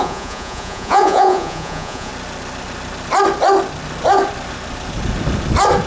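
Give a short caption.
A dog barking repeatedly: about fifteen short barks at uneven intervals, often in quick pairs.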